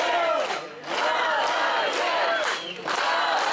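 Audience crowd shouting and cheering together, many voices at once, with a few sharp claps among them.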